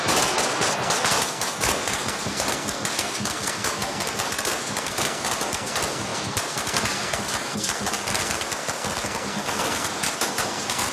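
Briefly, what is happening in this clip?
A long hanging string of firecrackers going off, a dense, rapid crackle of bangs that keeps on without a break.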